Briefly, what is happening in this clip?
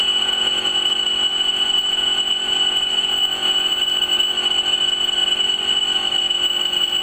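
Two-head laser cloth-cutting machine with automatic feed running as it cuts fabric: a steady high-pitched whine over a lower hum.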